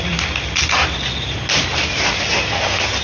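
Dry corn husks being torn and stripped from the cobs by hand: a few crackling tears about half a second in and one sharp, louder snap a little later, over a faint papery rustle.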